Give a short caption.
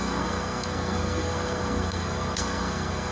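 Portable generator running with a steady, noisy low drone, with a few faint sharp clicks over it.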